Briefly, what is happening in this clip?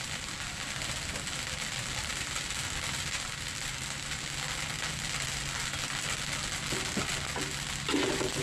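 Fried rice sizzling steadily in a large aluminium wok.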